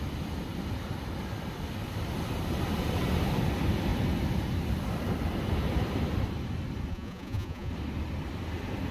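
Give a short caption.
Ocean surf breaking on a sandy beach.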